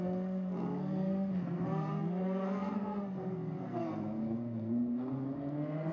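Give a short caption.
BMW 2002 rally car's four-cylinder engine revving hard, its pitch climbing and dropping again and again with gear changes and lifts for the corners.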